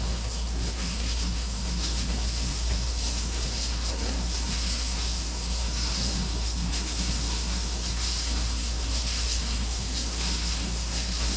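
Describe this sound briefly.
A steady low hum with an even hiss over it, with a long spoon stirring juice in a tall plastic cup.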